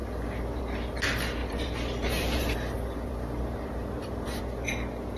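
A fork cutting into a soft biscuit and touching a plate: a few soft clicks and short scrapes, the sharpest about a second in, over a low steady hum.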